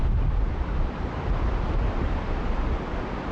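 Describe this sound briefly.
Rocky river rapids rushing in a steady roar of water.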